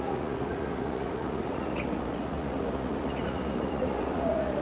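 Outdoor ambience: a steady low background hum with a few faint, short bird chirps.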